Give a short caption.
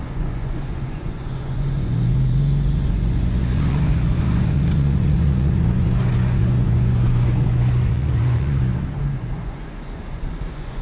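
Car engine and road noise heard from inside the cabin while driving.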